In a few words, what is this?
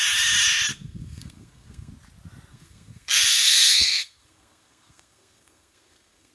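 kite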